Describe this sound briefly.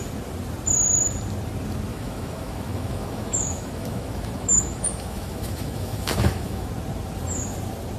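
Common marmosets giving short, very high-pitched chirps, about nine scattered through, each slipping slightly down in pitch.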